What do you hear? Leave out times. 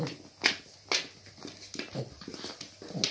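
Cavalier King Charles Spaniels play-fighting: short low play growls and grunts come in several bouts, among a string of short sharp clicks.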